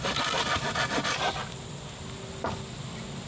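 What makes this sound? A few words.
hand saw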